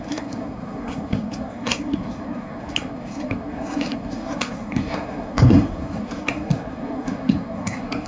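Silicone mold being flexed and pressed by hand to release a cured epoxy resin tray: scattered small clicks and crackles as the resin pulls away from the silicone, with one louder thump a little past halfway.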